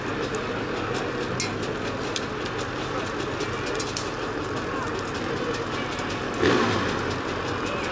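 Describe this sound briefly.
Motorcycle engines and a crowd's voices at a hill climb, a dense steady noise scattered with short clicks.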